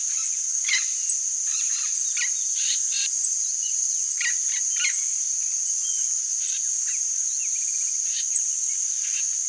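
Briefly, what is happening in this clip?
Steady high-pitched insect chorus, with many short chirping calls scattered over it throughout.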